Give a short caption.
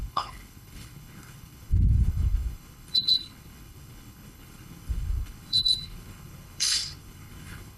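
Smartron t.phone P camera app taking photos: two short high beeps and a sharp shutter click, among dull bumps of the phone being handled.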